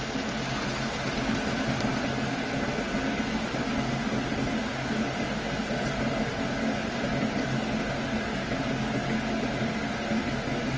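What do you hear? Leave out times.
Rice and meat sizzling in a frying pan over a steady low hum.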